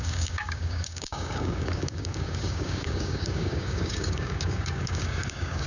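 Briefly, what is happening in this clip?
Small twig fire crackling, with the rustle and scrape of hands, dry twigs and leaves as charred chicken feet are handled over the embers; a steady low hum runs underneath.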